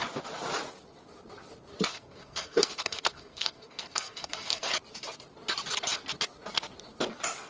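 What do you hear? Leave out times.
Jointed metal pole legs of a lightweight folding camping cot clicking and clattering as their sections are pulled apart and folded by hand.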